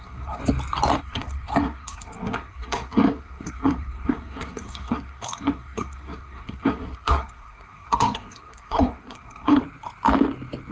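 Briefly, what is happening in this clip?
A person biting and chewing chunks of wet chalk close to the microphone.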